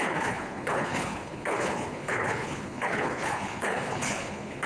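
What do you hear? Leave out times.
Table tennis ball clicking off paddles and table in a rally.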